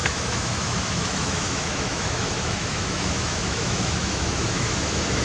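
Wind buffeting the microphone: a steady rushing hiss over a heavy, fluttering low rumble.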